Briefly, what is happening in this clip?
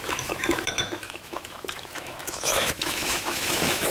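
Several people eating a meal.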